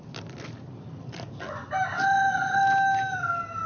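A rooster crowing once, starting about two seconds in: one long held call that drops slightly in pitch at its end.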